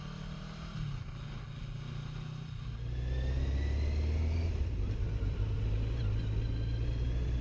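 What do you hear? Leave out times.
Motorcycle engine running steadily, heard from the rider's own helmet or handlebar camera, with traffic around.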